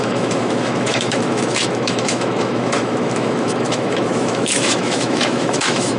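Steady low hum with scattered small clicks and rustles of handling, the two loudest near the end.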